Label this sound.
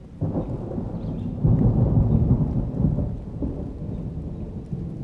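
rumble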